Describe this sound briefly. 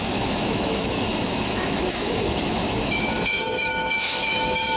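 Steam locomotive hissing steam.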